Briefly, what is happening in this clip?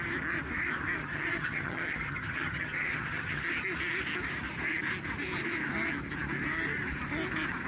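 A large flock of domestic ducks quacking all at once.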